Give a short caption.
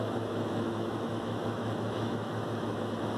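R160 subway train pulling into the station and running along the platform as it slows to a stop: a steady rumble of wheels on rails.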